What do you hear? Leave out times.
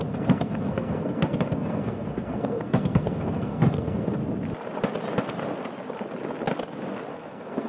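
Aerial fireworks shells bursting in a steady barrage of sharp bangs and pops, many overlapping, over a constant noisy wash.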